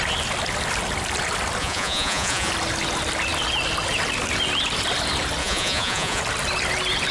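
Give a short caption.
Running stream water with small birds chirping, many short, high calls scattered throughout. Soft, held low notes come and go underneath.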